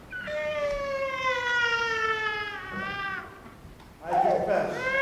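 A small child's cry: a brief yelp, then one long wail of about three seconds that slides slowly down in pitch and wavers at the end.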